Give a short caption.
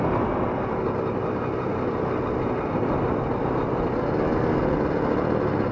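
Dirt bike engine running while being ridden, loud and continuous.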